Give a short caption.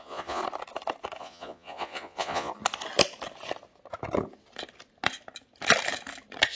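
A small cardboard Mini GT model-car box being opened by hand: irregular crinkling, tearing and clicking of the box and its plastic inner packaging, in uneven bursts as the diecast car is worked out.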